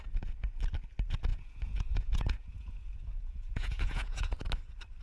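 Splashing and stones clattering as a wader pulls cobbles out of a shallow gravel streambed, with many sharp knocks over the steady rush of the stream.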